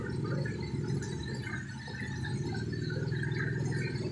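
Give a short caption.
Water pouring from pipes into a fish holding tank with a steady splashing.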